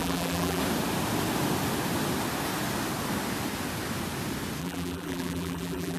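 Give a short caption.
Ocean surf: a steady rush of waves breaking and foam washing up over the sand at the shoreline.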